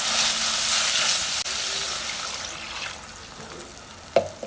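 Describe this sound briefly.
Diced chicken, onion and garlic sizzling as they fry in butter in an enamel pot, stirred with a spatula that scrapes and taps against the pot a few times.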